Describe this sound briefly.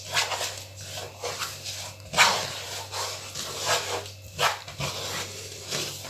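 Wooden spatula scraping and stirring peanuts through sticky melted sugar in a nonstick frying pan.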